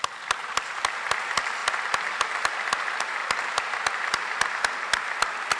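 Audience applause, with one person's claps close to the microphone standing out sharply and evenly over it, about four a second, stopping near the end.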